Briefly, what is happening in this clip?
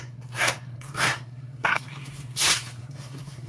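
Hand scraping or sanding strokes on a wooden panel.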